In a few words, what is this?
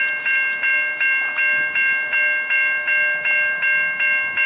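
crossing bell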